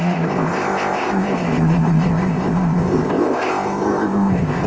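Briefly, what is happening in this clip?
DJI Inspire 1 quadcopter's rotors whining in flight, picked up by a camera slung right under the drone, with a rushing hiss of air.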